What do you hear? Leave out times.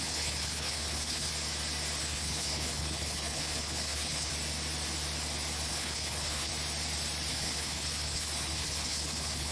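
Large band sawmill running with a steady, unchanging machine drone at one even pitch and level.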